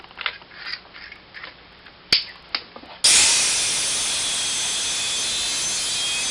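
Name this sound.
angle grinder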